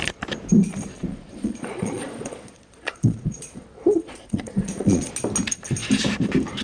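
A husky scuffling and pawing at a clothespin, with scattered clicks and rustles, then a quick run of short, high whines near the end.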